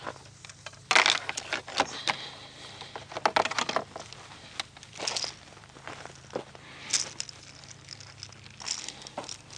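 Insulated electrical wire being pulled and handled by hand, heard as irregular short rustles and scrapes of the cable insulation.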